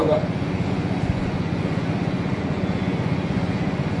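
A steady low mechanical hum, like a motor or machine running, holding at an even level. A man's voice trails off just after the start.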